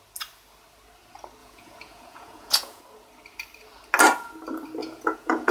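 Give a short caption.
Aluminium drink can handled close to the microphone: several bursts of metallic clatter and rattling with silent gaps between.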